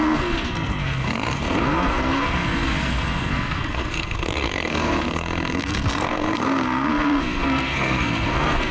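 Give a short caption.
Motocross dirt bike engine heard close from a helmet-mounted camera, revving up and down over and over as the rider accelerates out of turns and backs off, the pitch rising with each pull.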